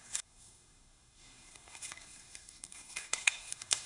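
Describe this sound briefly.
Clear plastic wrapping crinkling and tearing as it is pulled off a small cardboard box.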